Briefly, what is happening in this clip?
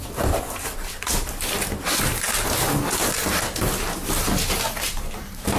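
A cardboard shipping carton being handled and emptied: rustling and scraping cardboard with several dull knocks and thumps at irregular moments.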